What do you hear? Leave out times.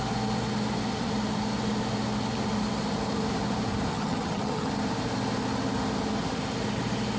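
A steady, unchanging mechanical hum of a running motor, holding the same pitch throughout.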